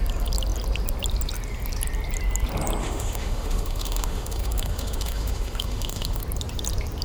This is a completely abandoned pond. You can access it crossing brambles. It's a quiet place, in the back of the gardens. Sound of the rill, giving water to the pond, and children playing on a hot saturday evening.